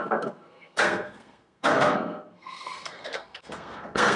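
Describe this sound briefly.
Rustling, scraping and knocking as a dryer vent duct and its clamp are worked onto the dryer's exhaust outlet.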